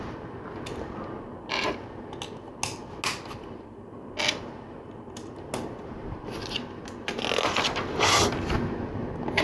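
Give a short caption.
LEGO plastic bricks being handled and pressed onto a model: scattered small sharp clicks.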